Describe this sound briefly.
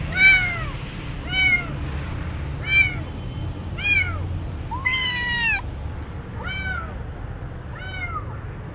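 A kitten meowing over and over.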